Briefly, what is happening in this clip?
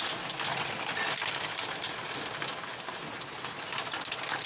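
Hail falling with rain, a steady hiss dotted throughout with sharp clicks of hailstones striking hard surfaces such as the wooden porch deck.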